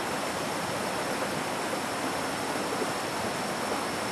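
Rocky river flowing over shallow rapids: a steady, even rush of water. A thin steady high tone runs through it.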